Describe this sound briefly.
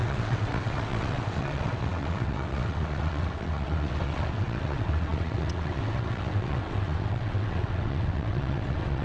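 BNSF double-stack intermodal well cars rolling past, steel wheels on rail making a steady low rumble.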